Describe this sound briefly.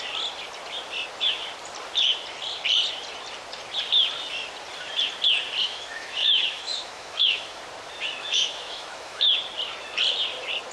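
Birds chirping: many short, high calls in an irregular stream over a steady background hiss.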